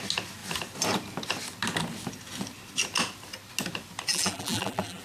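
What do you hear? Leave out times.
Gloved hands pushing thin plastic control tubes into the push-fit fittings of a Surestop water valve: a scatter of small, irregular clicks and knocks from handling the tubing and valve body.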